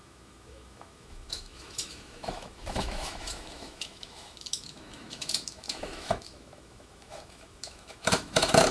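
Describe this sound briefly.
Cardboard shipping box being handled and cut open with a snap-off utility knife along its packing tape.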